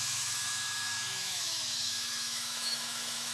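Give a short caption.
Hair dryer blowing steadily, drying a Persian cat's wet fur after its bath.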